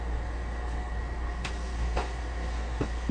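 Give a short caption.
Room tone.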